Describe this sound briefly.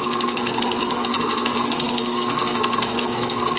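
Facetron faceting machine running, with a gemstone on a dop held against its spinning cerium oxide polishing lap.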